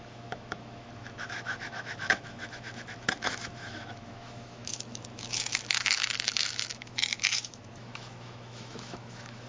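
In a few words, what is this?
chocolate chips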